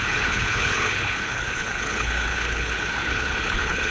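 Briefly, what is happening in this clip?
Onboard sound of a racing go-kart lapping an indoor track: its motor running steadily over a constant low rumble, with a few faint rising tones as it accelerates out of corners.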